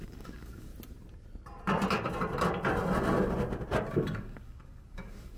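The round polished-metal door of a box wood stove being swung shut and latched by hand: metal scraping, clanking and clicking for about two seconds, starting about one and a half seconds in.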